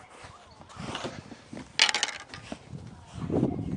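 A tennis ball tossed and slapped with an open palm, then a short, sharp rattling hit about one and a half seconds in.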